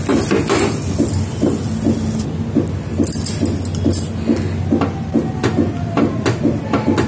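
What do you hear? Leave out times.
Metal spoon scraping and knocking against a steel kadai and a steel tray as thick coconut barfi mixture is scooped out and pressed flat.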